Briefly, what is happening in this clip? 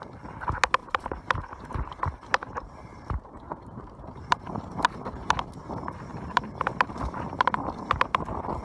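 YT Capra full-suspension enduro mountain bike descending a dirt and rock trail: tyres rolling over the ground with frequent sharp clacks and rattles of the bike over bumps.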